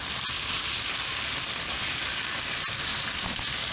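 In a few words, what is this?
frying food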